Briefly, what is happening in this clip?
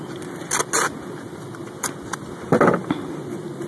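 A few short clicks and rattles of hands handling gear.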